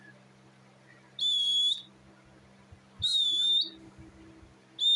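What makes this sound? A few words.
parakeet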